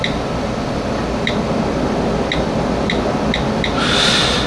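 iPhone on-screen keyboard key clicks as a word is typed letter by letter: about eight short, sharp ticks at uneven intervals over a low room hiss. A soft breathy hiss comes shortly before the end.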